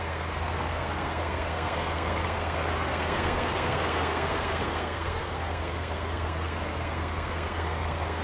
福德古井, Huxi Township - the Waves
At the beach, sound of the Waves, Distant fishing vessels
Zoom H2n MS+XY